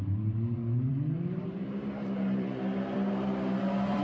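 Can-Am Maverick X3's turbocharged three-cylinder engine, fitted with a big turbo, under full-throttle acceleration. The revs climb for about two seconds and then hold steady while the side-by-side speeds up. The sound grows louder as it closes in and passes close by at the end.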